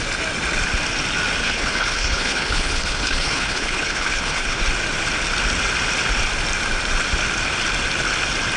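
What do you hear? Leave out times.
Shallow mountain stream running over gravel: a steady, faint rushing of water.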